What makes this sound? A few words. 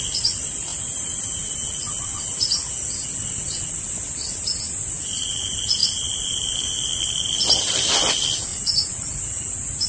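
insects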